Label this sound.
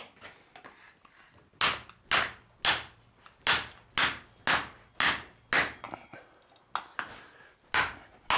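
mallet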